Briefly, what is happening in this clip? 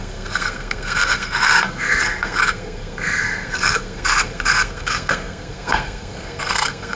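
Pen or marker scratching on eggshells in runs of short strokes, drawing faces on the eggs. Before that, a few light clicks of eggs being handled in a clear plastic egg tray.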